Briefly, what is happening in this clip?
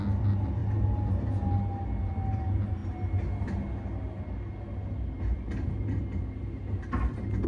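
Sapporo streetcar A1100 'Sirius' low-floor tram running, heard from inside the car: a steady low rumble of the running gear with scattered clicks from the wheels on the rails.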